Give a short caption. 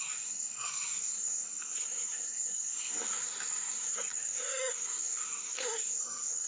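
A steady, high-pitched chorus of insects in a tropical forest, with short calls of birds here and there.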